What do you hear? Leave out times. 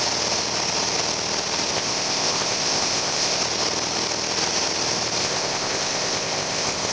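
Steady cabin drone of a Piper Cherokee Arrow's four-cylinder piston engine and propeller in level flight, with a strong, even high hiss of airflow over the cabin.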